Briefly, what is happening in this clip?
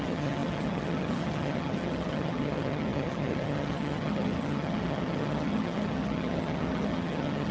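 Selective laser sintering printer running as its laser head traces a layer: a steady mechanical hum with a constant low tone and a fainter high one, with a few faint ticks.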